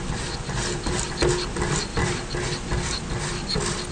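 Flywheel tuning mechanism of a Magnavox receiver being spun, its freshly restrung dial string running over the pulleys. It makes a faint rubbing with light ticks about two or three times a second.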